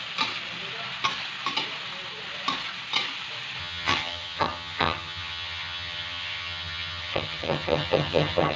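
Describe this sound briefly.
Sliced pork heart and ginger sizzling in oil in a wok, with a metal spatula scraping and clacking against the pan as the pieces are stirred.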